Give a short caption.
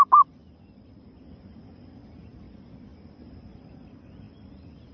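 Wild zebra dove (perkutut) cooing.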